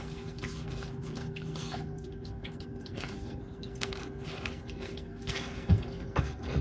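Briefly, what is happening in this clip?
Round cardboard fortune cards being laid one by one on a cloth-covered table: faint taps and rustles over a steady low hum.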